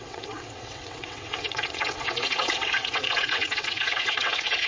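Hot oil sizzling and crackling in a wok around a whole breaded giant gourami being deep-fried and lifted out with tongs; the sizzle grows louder about one and a half seconds in.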